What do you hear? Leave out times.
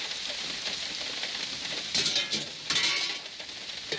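Steady hiss of rain falling, with a metal serving spoon clinking and scraping in steam-table pans and foam takeout containers in several short bursts of clatter.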